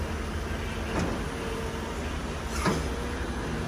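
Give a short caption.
Kobelco SK250 hydraulic excavator's diesel engine running steadily under load while digging and swinging.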